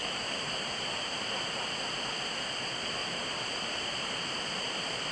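Small waterfall pouring over rocks close by: a steady, unbroken rush of water.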